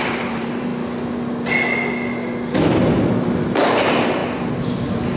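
A few thuds and knocks echoing in a large indoor hall, the loudest about two and a half seconds in, over a steady low hum.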